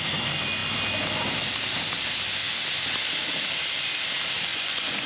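Steady, loud hiss of steam blowing from the open cylinder cocks of Climax geared steam locomotive #3.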